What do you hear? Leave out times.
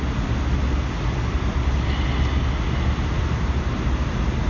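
Steady low rumble of vehicle noise: idling cars and road traffic.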